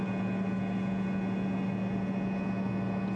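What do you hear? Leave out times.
A Fokker 100's rear-mounted Rolls-Royce Tay turbofans heard from inside the cabin, spooling up to take-off thrust.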